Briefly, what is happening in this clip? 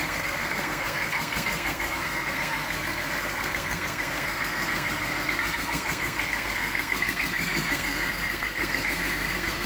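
Two short clicks.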